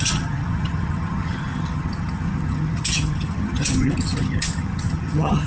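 Metal climbing gear clinking a few times in short, sharp jingles, over a steady low rumble, with a brief voice sound near the end.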